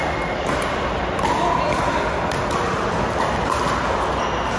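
Pickleball paddles hitting the plastic ball: about five sharp pops at uneven intervals, the loudest about three and a half seconds in, over a steady background of voices in a large echoing hall.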